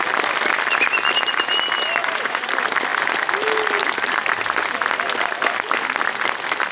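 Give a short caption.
Audience applauding steadily, with a few voices calling out over the clapping a couple of times.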